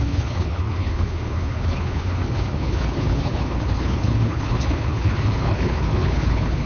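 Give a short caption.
Diesel intercity bus running on the road: a steady low engine rumble with road noise.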